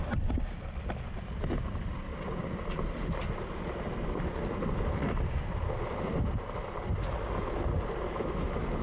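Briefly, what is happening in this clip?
A ute driving along a rough dirt track: steady engine and tyre rumble with wind on the microphone and occasional knocks and rattles over bumps.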